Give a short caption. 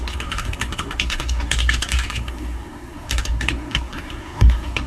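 Continuous typing on a BM43 40% mechanical keyboard fitted with Ms Piggy switches: quick runs of keystroke clacks in bursts with short pauses between them. One keystroke late on is noticeably louder.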